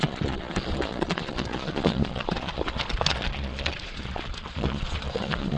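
Hoofbeats of a ridden mule and a horse moving fast over dry, dusty ground: a quick, uneven run of thuds.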